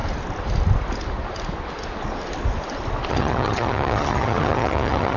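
Wind buffeting the microphone with a low, uneven rumble, over shallow seawater sloshing around a wading angler, with scattered light ticks.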